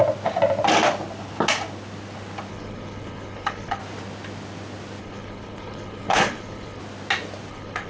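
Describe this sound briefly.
Clicks and clunks from a Bush record player's autochanger deck and tonearm as a 12-inch record is loaded and the changer set going.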